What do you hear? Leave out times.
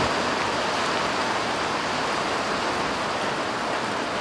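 Steady light rain falling, a constant hiss and patter.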